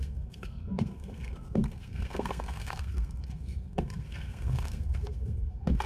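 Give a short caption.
Dry sand-cement lumps crushed and crumbled by hand over a heap of cement powder: gritty crunching and sifting.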